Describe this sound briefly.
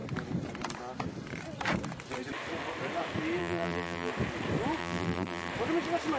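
Steady rushing noise of riding a bicycle along a paved road.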